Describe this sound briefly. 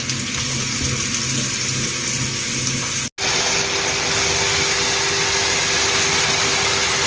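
An egg frying on top of onion and wild asparagus in a pan on a gas hob.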